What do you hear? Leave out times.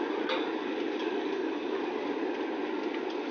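Steady sizzle of jalebis frying in a large iron karahi of hot oil.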